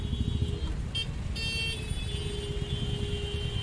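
Motorcycle engine running close by with street noise, a steady low rumble. About one and a half seconds in comes a short shrill toot.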